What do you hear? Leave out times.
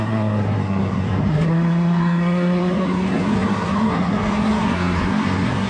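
Plymouth Duster race car's engine heard from inside the stripped, roll-caged cockpit while it laps an oval track at race speed.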